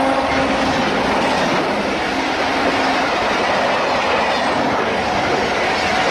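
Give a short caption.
Horn of a TATA WAP-7 electric locomotive sounding in long, loud blasts broken by short pauses.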